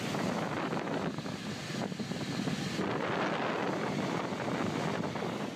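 Bryant gas furnace blower running, a loud rush of return air drawn past the microphone held at the blower opening, buffeting it unevenly.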